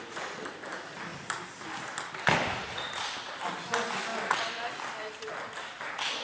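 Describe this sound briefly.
Table tennis ball clicking rapidly back and forth off the rackets and the table during rallies, with pauses between points. Background chatter of voices carries on underneath.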